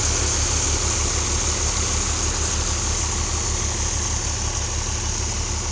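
Diesel tractor engine running steadily with a regular low throb, under a steady rushing hiss from the threshing machine and the chaff it blows out.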